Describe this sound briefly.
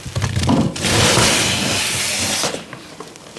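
Cardboard box being unpacked by hand.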